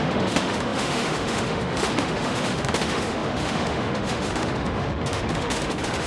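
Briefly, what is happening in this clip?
Demolition charges detonating as a concrete domed stadium is imploded.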